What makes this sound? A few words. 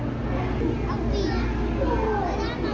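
children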